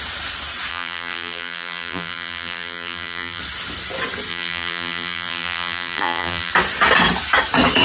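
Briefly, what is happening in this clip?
Dishes being washed by hand at a stainless-steel sink: a ceramic bowl and other dishes and cutlery clinking and knocking against each other and the sink.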